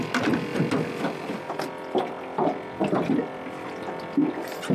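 Choppy water slapping and lapping against a small aluminium boat's hull, with scattered short knocks and clicks.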